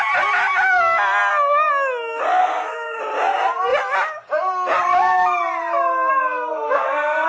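Husky howling in a string of long, wavering calls that slide up and down in pitch, with short breaks between them.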